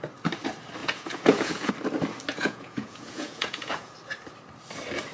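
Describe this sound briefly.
A cardboard mailer box and paper being handled and opened: irregular rustling, crinkling and sharp taps of card and paper.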